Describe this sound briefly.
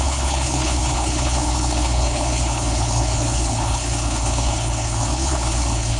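Two Porsche engines on cold start, heard from the exhaust tips.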